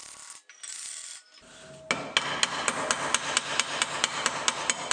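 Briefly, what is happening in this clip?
Hammer striking a sheet-metal repair panel clamped in a bench vise against a comma dolly, stretching the metal to the dolly's curve.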